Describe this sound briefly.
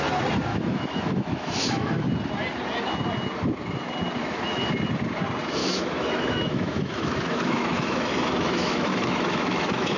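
Fire engine's diesel engine running close by.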